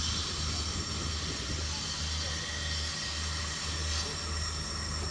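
Railway train or locomotive at a station: a steady low hum that swells and dips, under a constant hiss.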